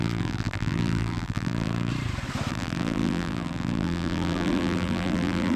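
Motorcycle engine running under throttle as the bike is ridden through a flooded, muddy track. The revs rise and fall several times in the second half.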